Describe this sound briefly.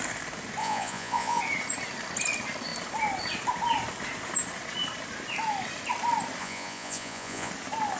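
Several wild birds calling.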